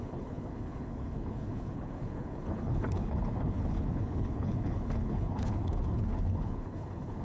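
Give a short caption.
Car driving through city traffic heard from inside the cabin: a steady engine and road rumble.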